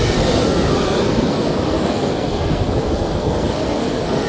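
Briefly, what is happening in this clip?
Ocean surf breaking and washing onto the beach, a steady rush of water, with wind buffeting the microphone.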